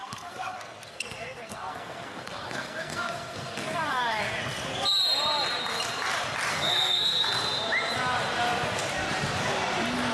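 Basketball game play: sneakers squeaking on the gym floor and the ball bouncing, with voices in the background. A referee's whistle sounds as a steady high tone about four and a half seconds in and again about six and a half seconds in, stopping play.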